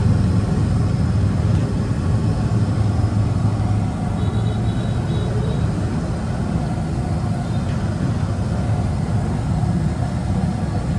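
Steady low rumble and hiss of a busy street-food stall, with faint voices. A faint high-pitched tone sounds for about three seconds near the middle.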